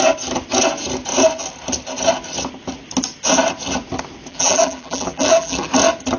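Soldering iron tip rubbed back and forth over molten solder on a tinned copper wire bridging a through-hole connector's pins, a soft rhythmic scraping of about two to three strokes a second. The iron is heating all the joints at once to melt them and free the connector.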